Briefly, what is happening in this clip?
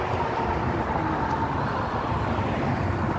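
Road traffic, cars passing and running in a steady stream, with wind rumbling on the microphone.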